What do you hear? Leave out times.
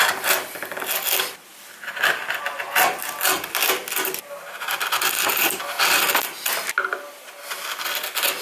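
Hand carving gouge paring into a wooden board, a long run of short, uneven scraping cuts as shavings curl off, hollowing out a bowl.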